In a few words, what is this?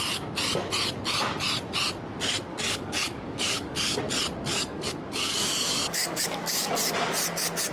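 spray can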